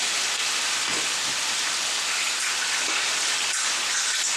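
Spaghetti in hot olive oil sizzling in a frying pan, a low, steady hiss with a few faint ticks.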